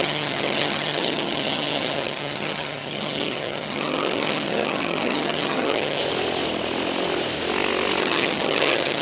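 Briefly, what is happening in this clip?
Dirt bike engine being ridden hard on a motocross track, revving up and down repeatedly as the rider rolls on and off the throttle.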